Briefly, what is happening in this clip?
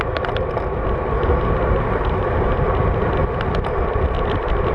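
Wind rushing over a GoPro Hero 3 on a road bike descending at about 60 km/h, with the tyres running on asphalt: a loud, steady rush with a constant hum.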